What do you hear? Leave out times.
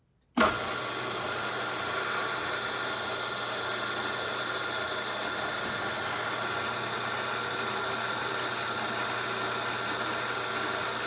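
Milling machine running steadily while a reamer bores out a valve guide, a sustained mechanical hum with several steady tones.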